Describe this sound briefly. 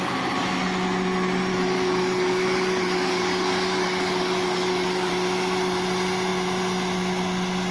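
Motor grader's diesel engine running steadily under load as its blade scrapes and spreads gravel across the road.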